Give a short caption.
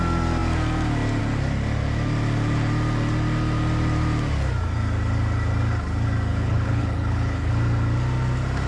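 ODES 650 ATV engine running under way, its pitch rising and falling with the throttle.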